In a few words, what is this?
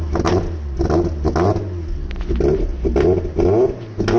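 car engine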